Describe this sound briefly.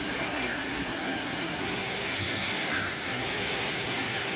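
CNC wood router running, its spindle cutting into a wooden board.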